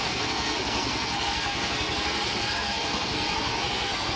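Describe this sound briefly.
Stationary engine driving a portable band sawmill, running steadily, with the band blade sawing through waru (sea hibiscus) planks fed across the table.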